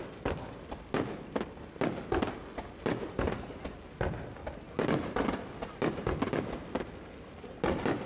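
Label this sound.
fireworks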